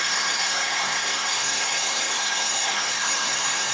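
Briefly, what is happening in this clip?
Heat gun running continuously: a steady rush of blown air with a constant high whine from its fan motor. It is heating an aluminium chainsaw crankcase so the bearing seat expands for assembly.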